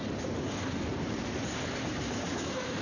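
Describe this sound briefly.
Double-stack container train's well cars rolling past close by: a loud, steady rumble of steel wheels on the rails, with a faint, wavering high squeal from the wheels.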